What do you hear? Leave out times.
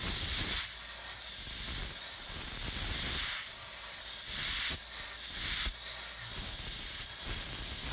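Electric arc welding a seam in steel.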